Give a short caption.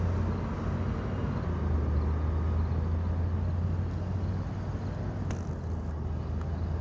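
Diesel locomotive engine running with a steady low drone.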